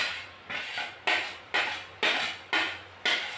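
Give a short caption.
A metal spoon knocking against a plate and the pot rim as chopped tomatoes are scraped off into the pot. There are a few scattered clinks.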